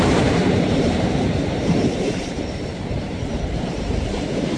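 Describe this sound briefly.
Sea surf washing onto the shore and drawing back in slow swells.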